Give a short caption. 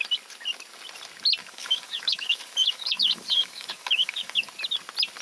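A flock of young chickens peeping and chirping: a dense, continuous chorus of short high calls.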